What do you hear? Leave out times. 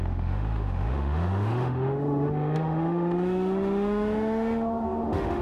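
Exhaust of a Porsche 981 Cayman S's flat-six through a SOUL valved exhaust, heard from a microphone on the rear bumper while driving.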